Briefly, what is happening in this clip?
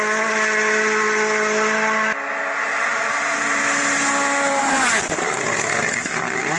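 Rally car engines running hard at high revs in several short clips, one cut after another. The pitch drops and climbs again as the cars lift, shift and brake.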